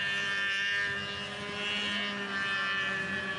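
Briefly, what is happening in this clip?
Several 6x6 ATV engines running hard as the machines race, their pitch rising and falling with throttle.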